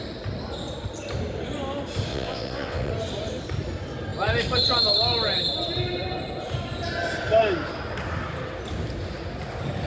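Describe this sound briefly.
Basketball game in an echoing gymnasium: the ball bouncing on the hardwood floor amid players' and onlookers' voices, with a few short high squeaks.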